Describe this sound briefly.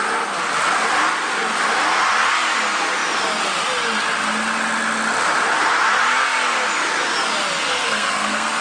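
Mercedes-Benz OM603 straight-six turbodiesel with a Holset turbocharger idling.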